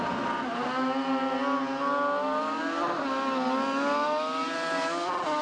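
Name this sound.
race car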